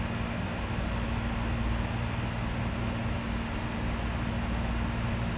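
Steady background hum and hiss on the microphone, with a low rumble and one faint steady tone underneath, unchanging throughout.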